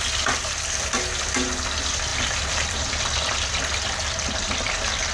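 Cubed potatoes sizzling steadily as they fry in hot oil in a wok, with three sharp clicks of the spatula against the wok between about a half and one and a half seconds in as they are stirred.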